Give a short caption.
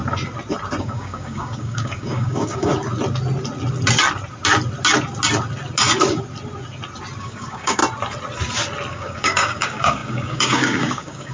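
A metal ladle scrapes and clacks against a non-stick pan while cassava leaves in coconut milk are stirred, in runs of quick clicks with pauses between.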